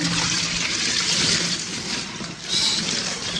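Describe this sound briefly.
Ice water and ice cubes sloshing as a man lowers himself into an ice bath.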